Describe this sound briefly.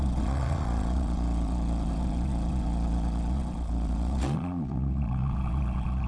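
BMW M4 Competition Pack's twin-turbo straight-six exhaust heard at the quad tailpipes.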